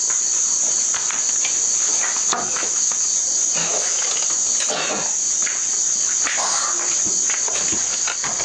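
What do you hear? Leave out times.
Crickets chirring in a steady high continuous drone, with scattered light clicks and knocks of dishes.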